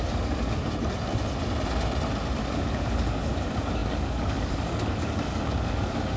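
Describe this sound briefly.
Standard TSC-513 combine harvester cutting paddy, its engine and threshing machinery running steadily at working load.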